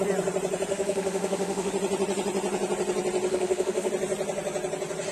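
An engine idling steadily, a low hum with a fast, even chugging pulse.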